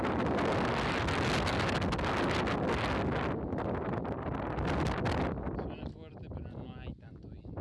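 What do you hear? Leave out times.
Strong wind buffeting the microphone, loud and gusting.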